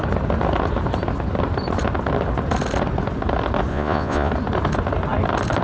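Fireworks going off in a rapid barrage, a dense crackle of many bangs and small bursts packed close together without a break.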